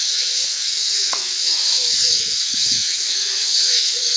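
Steady, high-pitched drone of a summer insect chorus.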